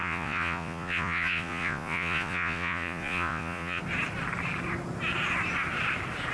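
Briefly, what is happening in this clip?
A chorus of frogs calling: many short croaks overlapping in a dense, unbroken stream.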